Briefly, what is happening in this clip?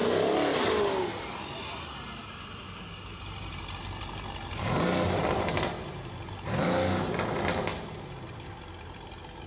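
Mercedes-AMG twin-turbo V8 performance cars revving and accelerating hard on a street.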